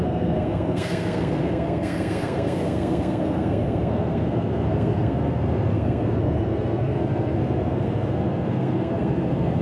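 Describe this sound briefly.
Fiber cement board production line machinery running.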